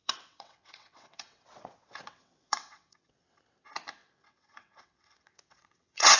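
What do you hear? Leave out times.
Cordless impact driver running out the skid plate bolts in four short runs.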